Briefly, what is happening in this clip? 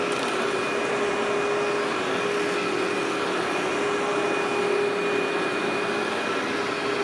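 Workhorse commercial upright vacuum running steadily as it is pushed over low-pile loop carpet. Its motor gives a constant whine.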